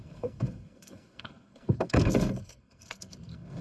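Fishing rods and reels being picked up and handled in a small boat: a run of light clicks, knocks and rattles, loudest and busiest about two seconds in.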